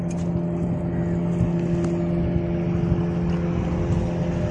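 An engine running steadily, a low even hum with a clear pitch that does not change.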